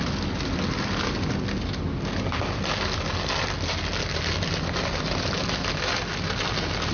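Vegetables frying in a hot pan on the stove: a steady dense sizzle with many fine crackles, over a low steady hum.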